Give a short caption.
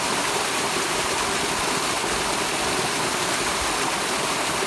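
Small waterfall pouring over rock into a pool, a steady, even splashing and rushing of water.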